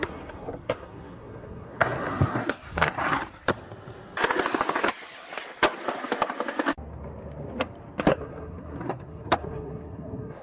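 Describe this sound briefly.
Skateboard urethane wheels rolling on concrete, broken by sharp pops of the tail and slaps of the board landing, with longer scraping stretches of the board sliding along a ledge. The background changes abruptly several times.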